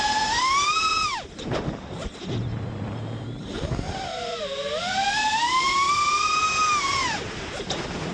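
FPV quadcopter's brushless motors (Emax 2306 2750kv) whining, the pitch rising and falling with the throttle. Twice the whine drops away sharply as the throttle is cut, then climbs back up, with wind rushing over the onboard microphone.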